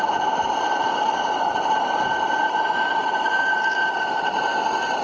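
Steady hissing roar with a thin whistling tone from a 3/4-inch scale gas-fired live steam Allchin traction engine standing in steam, its burner firing.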